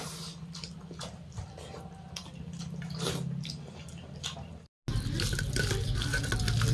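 Eating sounds: wet clicks and smacks of rice and curry being eaten with the hands and chewed, over a low steady hum. After a brief cut, louder wet squelching and clicking of fingers mashing cooked fish with green chilli in a steel plate for fish chokha.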